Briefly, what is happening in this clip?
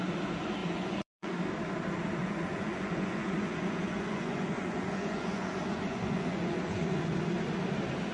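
Portable ducted ventilation fan running, a steady motor hum over rushing air.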